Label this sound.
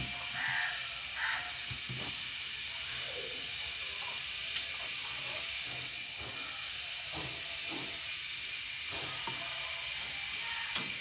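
hiss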